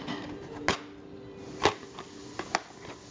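Plastic DVD cases handled in the hands, giving several sharp clicks and taps, the loudest about one and a half seconds in.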